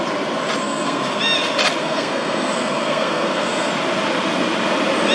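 Steady outdoor background noise, with two brief high-pitched chirps, one about one and a half seconds in and one near the end, and a single sharp click just before two seconds.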